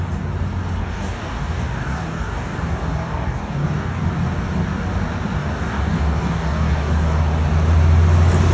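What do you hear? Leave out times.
Street traffic: a steady low hum of car engines.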